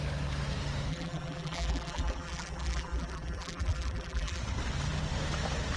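Side-by-side UTV engine running steadily close to the microphone, its pitch stepping up slightly about four and a half seconds in.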